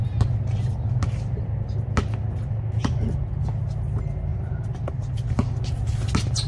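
A basketball bouncing on a concrete outdoor court now and then, about seven separate knocks spaced irregularly, with footsteps and shoe scuffs, over a steady low hum.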